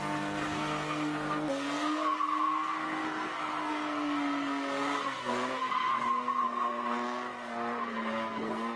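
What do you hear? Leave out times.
BMW E30 sedan drifting, its engine held at high revs while the rear tyres squeal and skid on the tarmac.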